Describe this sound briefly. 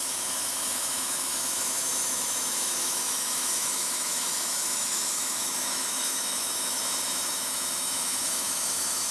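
Portable band sawmill running, its band blade cutting lengthwise through a large log as the saw head travels along it: a steady, even machine noise with faint steady tones.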